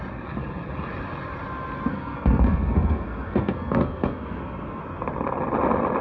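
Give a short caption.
Distant aerial firework shells bursting.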